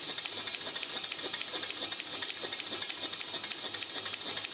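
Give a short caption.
Hasbroucke V2 Simple model marine steam engine, a two-cylinder V, running steadily on compressed air from a small tank. It makes a rapid, even mechanical clatter under a steady hiss.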